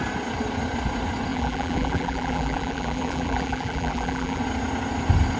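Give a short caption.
Fire engine's diesel engine running steadily as the pumper pulls out of its bay and into the street, with a few short knocks along the way.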